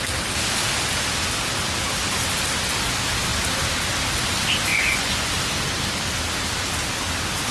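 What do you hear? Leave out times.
Steady rain falling on surfaces outdoors.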